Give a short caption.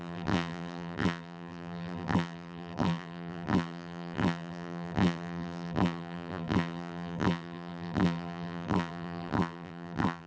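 A blade chopping at wood.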